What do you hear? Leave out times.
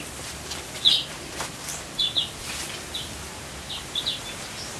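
Small birds chirping.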